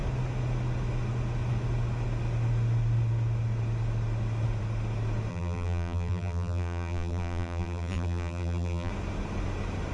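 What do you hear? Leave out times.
A car driving on a snow-covered road, heard from inside the cabin: a steady low engine and road hum.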